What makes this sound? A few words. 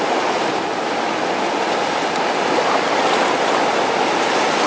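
river rapids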